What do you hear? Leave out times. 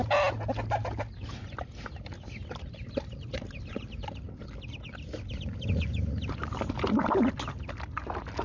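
Dogs eating wet rice from a shared metal basin, with steady small clicks of chewing and lapping, while chickens cluck around them.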